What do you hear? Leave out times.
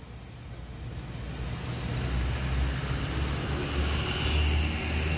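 Metal spatulas clanking and scraping on a large flat iron tawa as brains are chopped taka tak style.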